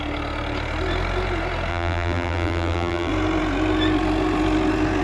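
Farm tractor's diesel engine running steadily under load while tilling a field, growing slightly louder as it comes closer.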